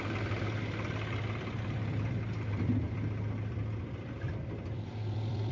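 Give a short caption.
Diesel farm tractor engines idling close by, a steady low drone, with a few short knocks over it.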